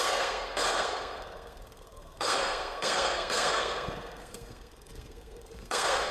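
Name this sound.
impact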